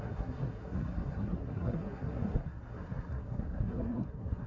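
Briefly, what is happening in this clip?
Wind buffeting the camera microphone, a gusty low rumble throughout.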